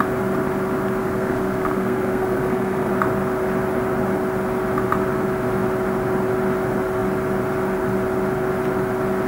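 Steady background hum and hiss of a recording setup, with two faint steady tones running under it. A few faint clicks come through about half a second, three and five seconds in.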